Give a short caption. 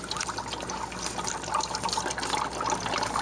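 Dry ice bubbling in a cup of soapy water: gas bubbling up through the liquid with a steady fizzing gurgle and scattered small pops as a head of soap foam rises.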